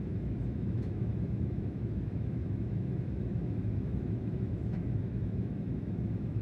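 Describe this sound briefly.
Jet airliner cabin noise heard by a window seat in flight: a steady, even low rumble of engine and airflow noise.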